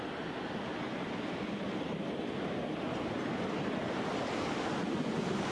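Steady rushing noise of a collapsing skyscraper's falling rubble and dust cloud sweeping over the street, with wind buffeting the microphone, growing slightly louder.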